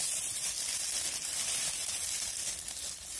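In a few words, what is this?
leaves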